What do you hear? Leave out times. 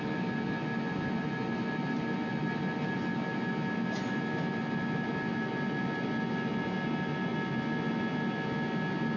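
Jet airliner cabin noise during the climb after takeoff: the steady roar of the engines and airflow, with a few faint steady whining tones above it.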